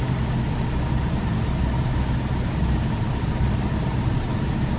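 A steady low hum with a faint hiss, unchanging throughout.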